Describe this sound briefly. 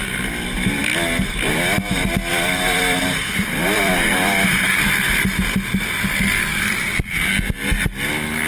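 Motocross dirt bike engine revving hard and dropping back again and again as it is ridden around the track, with a steady rush of wind noise and sharp knocks now and then.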